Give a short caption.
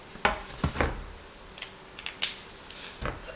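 Marker writing quickly on a handheld whiteboard: a long run of short, faint scratchy strokes as one short word is written over and over as fast as possible.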